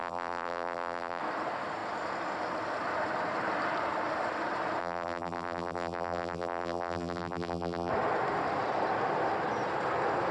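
Boeing 747-400 jet airliner flying low overhead on approach to land, its four Rolls-Royce RB211 turbofans making a steady jet rumble that grows slowly louder as it nears.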